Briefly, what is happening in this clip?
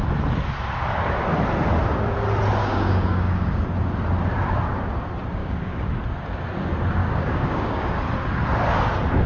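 Road traffic going by with wind buffeting the microphone.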